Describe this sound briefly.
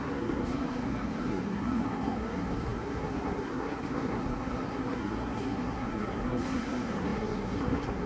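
An R46 subway train rolls slowly past with a steady motor hum.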